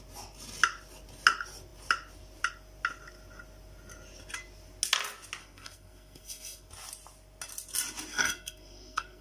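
A knife cutting through a soft sponge cake, its blade tapping and scraping against the serving plate in a series of light clicks, with a louder scrape about halfway. Later, a cake server scrapes and clicks on the plate as it is slid under a slice.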